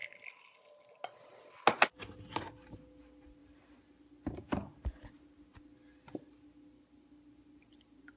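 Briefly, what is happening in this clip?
Coffee beans rattling as they are scooped in.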